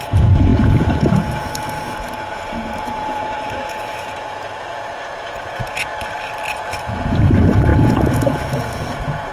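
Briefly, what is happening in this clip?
Scuba diver's exhaled air bubbling out of the regulator underwater.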